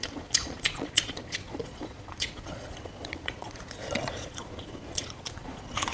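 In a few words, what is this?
chewing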